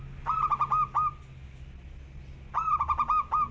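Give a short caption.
Zebra dove (perkutut) calling.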